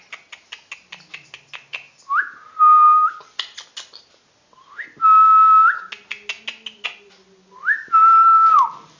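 A man whistling three times, each whistle a quick upward sweep that settles onto a steady held note, the last one sliding down at its end. Faint rapid clicking between the whistles.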